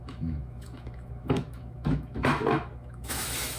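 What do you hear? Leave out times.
Glass and tableware clinking and knocking as things are handled on a table.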